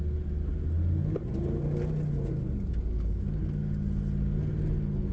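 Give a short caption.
A 4WD's engine pulling through a muddy track, its pitch rising and falling several times as the driver works the throttle, heard from inside the cab.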